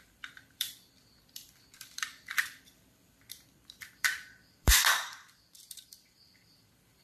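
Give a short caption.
Plastic clicks, snaps and short scrapes from a quartz clock movement's case being pried open with a flat metal tool, scattered and irregular.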